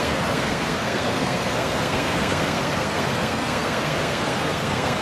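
Mountain waterfall cascading down rock ledges into a gorge pool, a steady, loud rush of falling water heard close by.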